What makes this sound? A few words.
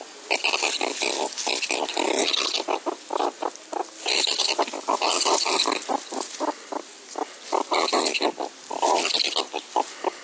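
meerkat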